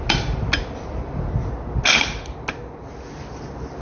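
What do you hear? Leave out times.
Removed Volvo D12 EGR valve being worked on the bench, giving a few sharp clicks and clunks.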